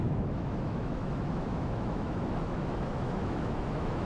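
Ocean surf washing in over the shallows, a steady rush of foaming water, with wind on the microphone.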